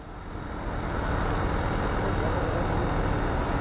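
Motorcycle riding noise of a KTM Duke 200 under way: its single-cylinder engine running with wind and road rush on the chest-mounted mic. It grows louder over the first second, then holds steady.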